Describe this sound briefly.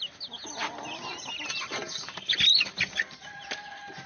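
Young lavender Cochin cockerels calling as they feed.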